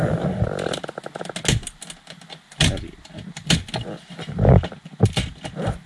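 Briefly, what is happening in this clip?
Hand-tool and plastic-trim handling while a car's dashboard panel is unscrewed: irregular clicks and knocks, a few of them sharp and loud.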